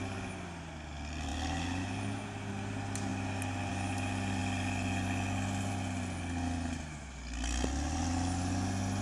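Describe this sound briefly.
Caterpillar D6R XL bulldozer's diesel engine working hard.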